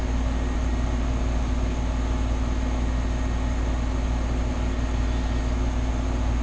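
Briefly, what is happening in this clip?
Steady, unchanging low hum with a faint even hiss, like a motor or appliance running in the room.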